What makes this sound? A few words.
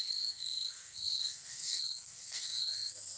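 insects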